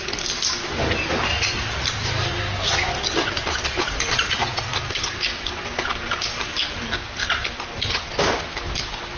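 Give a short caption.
Close-miked eating sounds.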